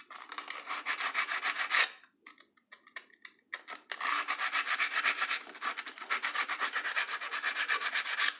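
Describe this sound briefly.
A flexible-shaft rotary tool runs at a steady high whine as its small bit grinds and smooths the edges of cut-out wooden letters.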